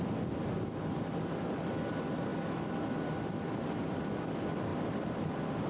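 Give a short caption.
A steady, loud rushing noise as a tilted steel-mill ladle pours molten metal and throws off showers of sparks. Two faint, steady high hums from plant machinery sit above it.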